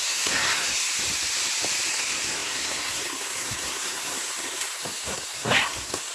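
Steady rushing of a nearby waterfall, heard as an even hiss. Footsteps on a dirt trail sound as faint irregular thuds.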